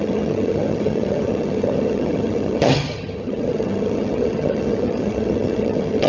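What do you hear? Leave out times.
Hammer blows on a hand-held steel chisel set against steel angle, each a sharp, ringing metallic strike.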